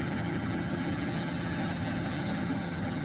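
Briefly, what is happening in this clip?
Schlüter tractor diesel engines running steadily under load while harvesting sugar beet, a constant engine drone.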